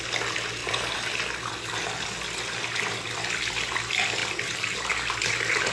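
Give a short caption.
A faucet running a thin stream of water into a plastic tub of foamy bath water, the stream splashing over a hand that crumbles a bubble bar under it. Steady running-water sound.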